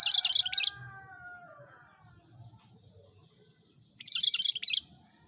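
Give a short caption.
Cucak Kerinci (cream-striped bulbul) calling.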